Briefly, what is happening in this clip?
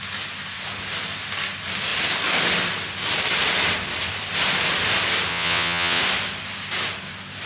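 Clear plastic wrapping crinkling and rustling as it is pulled off a tall olive plant.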